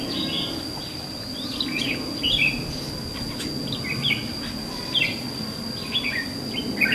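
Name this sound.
bulbul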